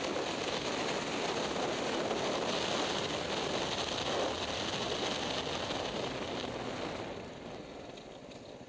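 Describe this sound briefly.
Motorcycle riding at speed, heard from a helmet camera: wind rushing over the microphone covers most of the engine.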